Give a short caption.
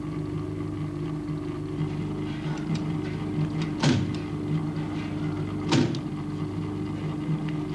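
Electric typewriter keys struck one at a time with a hand-held typing stick.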